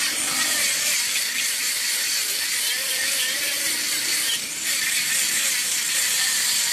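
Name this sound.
angle grinder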